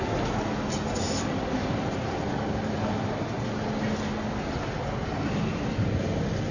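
Steady low rumble with a faint low hum, as of a vehicle running.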